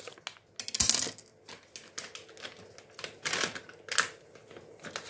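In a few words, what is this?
plastic bag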